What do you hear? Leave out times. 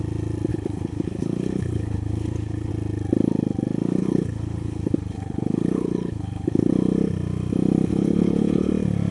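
Sinnis Blade trail motorcycle's engine revving up and down as the throttle is opened and eased off over uneven ground.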